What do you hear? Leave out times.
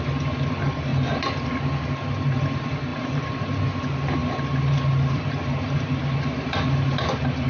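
A metal spoon clinking and scraping against the pot and plate while ladling out stew with its broth: scattered sharp clinks over a steady low hum.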